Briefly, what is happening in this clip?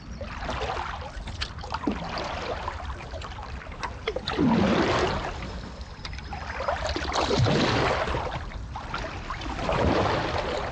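Kayak paddle blades dipping and pulling through river water.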